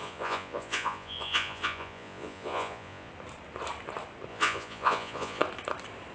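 Metal spoon stirring a thick, sticky paste of turmeric powder and honey in a plastic bowl: faint, irregular scrapes and taps against the bowl.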